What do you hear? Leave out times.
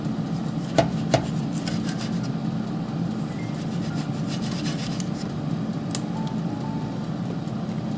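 Chef's knife slicing sausages on a wooden cutting board.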